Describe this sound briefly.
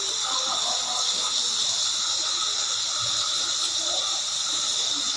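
Steady hiss of a wok sizzling on the stove, holding an even level throughout.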